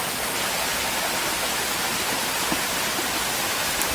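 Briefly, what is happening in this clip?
Escondido Falls' thin cascades running down a steep mossy rock face, giving a steady, even rush of falling, splashing water.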